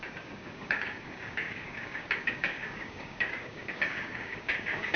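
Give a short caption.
Toy hamster in a plastic ball clicking and rattling as a corgi noses and pushes it about.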